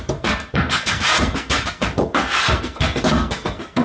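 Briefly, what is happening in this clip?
Flat-footing: a dancer's hard-soled shoes striking the stage floor in rapid, shifting rhythms of taps and stamps.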